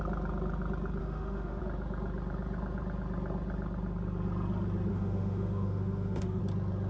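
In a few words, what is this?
car engine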